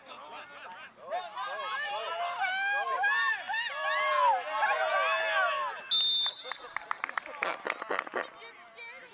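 Many high children's voices shouting and yelling over one another. About six seconds in, a short shrill whistle blast, followed by a run of short sharp sounds.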